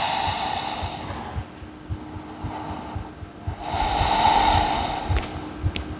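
A woman breathing slowly and audibly: one breath fading out about one and a half seconds in, and another long breath around the four-second mark.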